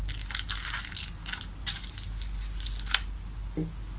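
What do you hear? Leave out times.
Thin foil candy wrappers crinkling as they are peeled off small chocolates, in several stretches of rustling. A few soft knocks come as the chocolates are set down on a ceramic plate.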